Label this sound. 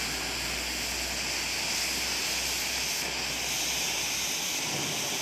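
smoke bomb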